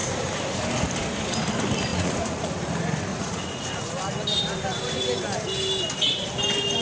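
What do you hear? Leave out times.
Busy street traffic heard from a moving cycle rickshaw: crowd voices and motor vehicles.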